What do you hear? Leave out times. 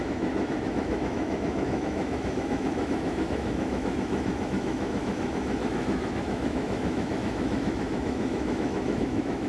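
Staten Island Railway R44 subway car running along the line, heard from inside the car: steady low noise of wheels on rails, with a faint thin whine higher up.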